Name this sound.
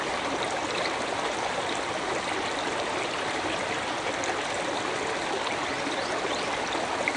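stream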